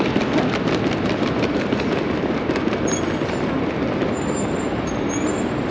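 A train running by, its wheels clicking in a quick even rhythm over the rail joints, then a thin high squeal of the wheels from about halfway through.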